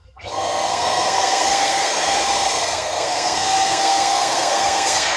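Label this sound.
electric blower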